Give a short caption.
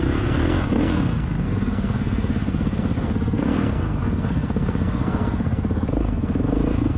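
Dirt bike engine running under way, its pitch rising and falling repeatedly as the rider works the throttle on a rough dirt trail.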